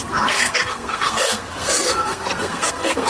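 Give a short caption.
Close-miked chewing of a crispy fried pastry stuffed with greens.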